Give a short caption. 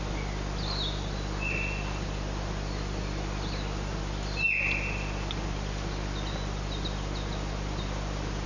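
Forest birds calling: scattered short high chirps and whistles.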